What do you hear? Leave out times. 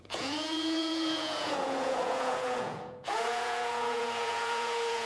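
Hand-held stick (immersion) blender running in an enamel pot of cold-process soap batter, oils and lye solution being blended until the mass thickens.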